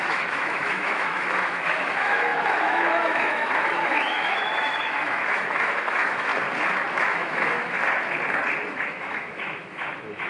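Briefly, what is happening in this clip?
Audience applauding: many hands clapping in a dense, steady sound.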